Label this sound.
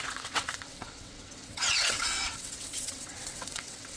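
pruning shears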